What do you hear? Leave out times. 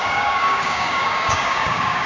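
Busy indoor hall din: overlapping background chatter with a few scattered knocks.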